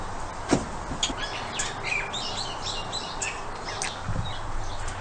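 Birds chirping over low background noise, with a few faint clicks and taps as floured chicken is dipped in egg wash.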